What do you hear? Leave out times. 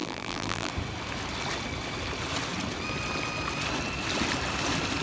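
A small motor whines steadily at a high pitch over water lapping and wind noise.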